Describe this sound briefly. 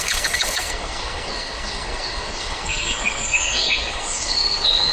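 Birds chirping and singing over a steady outdoor hiss.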